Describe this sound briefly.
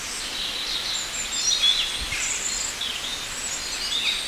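Birds chirping and singing, many short high calls and trills overlapping, over a faint steady hiss.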